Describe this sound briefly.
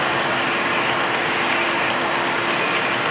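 HO scale model locomotives running on track.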